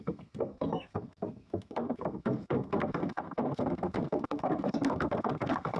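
Split wooden fence posts clunking and knocking against one another as they are unloaded from a pickup bed and thrown onto a stack, in a fast, dense run of knocks that grows busier toward the end.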